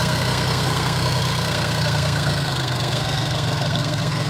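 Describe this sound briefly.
Diesel engine of a John Deere tractor with a Dabasiya front loader running and revving up in several long swells as the loader lifts and dumps soil, with a couple of short clunks between them.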